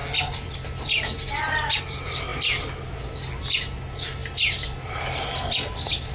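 A bird chirping over and over: short, sharp, high chirps that fall in pitch, about one a second, over a low steady hum.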